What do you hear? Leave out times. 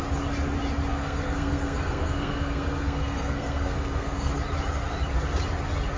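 City bus cabin noise: the engine and drivetrain run with a low rumble as the bus pulls away and drives on.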